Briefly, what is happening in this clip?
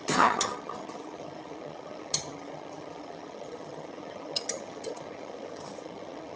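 Steel Allen key clicking against the socket-head cap screws of a boring head's R8 adapter as they are tightened: a dozen or so sharp, light metallic clicks spread out at irregular intervals.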